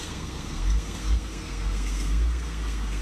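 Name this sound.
dump truck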